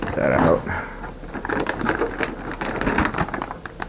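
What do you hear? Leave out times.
Clear plastic parts bags crinkling and rustling as they are handled, with many light clicks and taps of hard plastic parts inside them.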